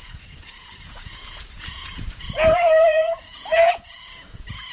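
A hunting beagle baying: one long, held bay about two seconds in, then a short rising one about a second later, over a low rumbling noise.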